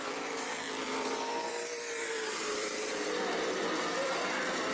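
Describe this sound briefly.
Modified stock car V8 engines running laps on a paved oval, their pitch rising and falling repeatedly as the cars accelerate down the straights and lift for the turns.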